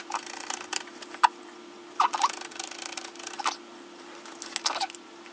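A felting needle in a wooden pen holder stabbing into wool by hand, heard as a few faint, irregular ticks over a faint steady hum.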